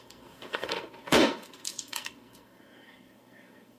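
A rubber balloon pricked and bursting with a single loud bang about a second in. A few faint clicks come before and after it.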